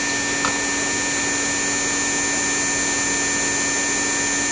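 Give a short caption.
Steady electrical hum with a thin, high, unchanging whine above it, from the powered-up Keithley 150B microvolt ammeter, whose mechanical chopper can be heard when it runs.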